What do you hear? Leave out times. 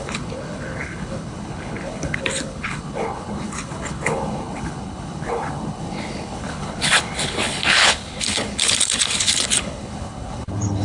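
Stiff paper cards being handled and pushed into the gap between an alloy wheel's rim and tyre: scattered short rustles and scrapes.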